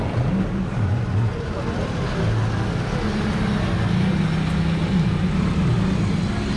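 Street traffic: motor vehicle engines running close by, their pitch rising and falling as they rev, over a steady traffic hum.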